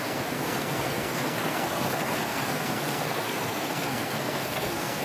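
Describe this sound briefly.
A fast, shallow stream rushing over rocks: a steady, loud, unbroken wash of water noise.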